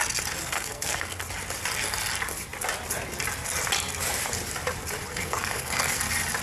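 Several hockey sticks clicking and scraping on asphalt as players stickhandle small balls, a steady stream of irregular sharp taps from stick blades hitting the balls and the ground.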